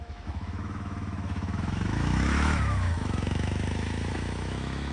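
A motor vehicle driving past on a wet road: its engine and tyre noise build to a peak about two and a half seconds in, the engine note dropping as it goes by, then fade.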